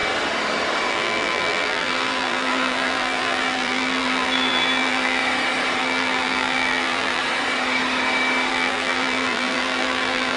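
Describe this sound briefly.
Handheld hair dryer with a concentrator nozzle running steadily on high, blowing a loud, even whoosh of air through braided hair.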